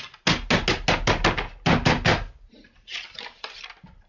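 Sandpaper rubbed briskly over a pounced paper pattern to open the pounce holes for the chalk: a quick run of about ten sharp scrapes in two seconds, then a few softer rubs.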